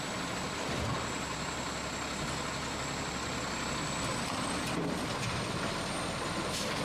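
Garbage truck engine running steadily at low speed, with several short knocks from the truck; the loudest comes about four and a half seconds in.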